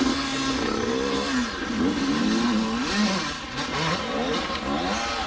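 Dirt bike engine being ridden hard, the revs rising and falling again and again as the throttle is opened and shut.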